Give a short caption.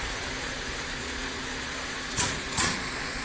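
TFP-1.5SC wire stripping and terminal crimping machine cycling.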